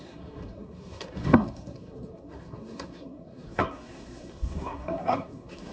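Knocks and scrapes from handling flat-pack desk panels and hardware while screws are lined up and started. There are a few sharp knocks, the loudest about a second in, over quiet rubbing.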